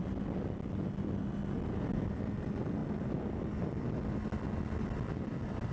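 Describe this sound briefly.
2007 Yamaha R6's inline-four through a Leo Vince aftermarket exhaust, heard from the bike while riding, over steady wind rush.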